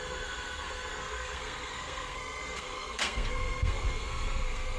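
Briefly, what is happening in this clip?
Metal gate latch being worked by hand.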